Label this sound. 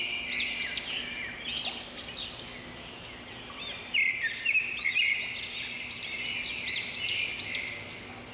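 bird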